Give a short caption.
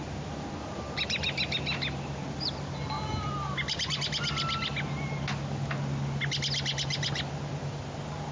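Farmyard ambience.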